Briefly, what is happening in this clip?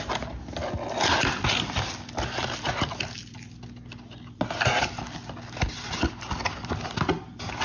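Packaging of an NBA Hoops trading-card blaster box being torn open and handled, with tearing and crinkling in irregular bursts and a few sharp snaps.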